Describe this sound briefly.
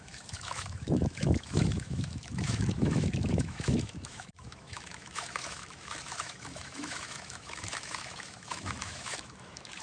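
Hands squeezing and crumbling soft sand-cement chunks under water in a basin: continuous trickling and sloshing, with louder bursts of splashing now and then.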